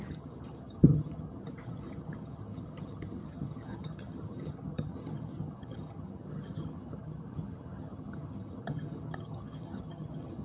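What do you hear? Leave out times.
Glass mixing bowl handled on a wooden board.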